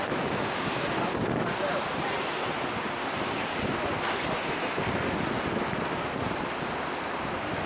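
Wind rushing across the camcorder's microphone as a steady noise, with one brief louder thump about one and a half seconds in.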